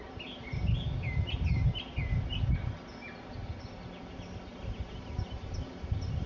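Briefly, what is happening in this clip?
A flying insect buzzes close to the microphone.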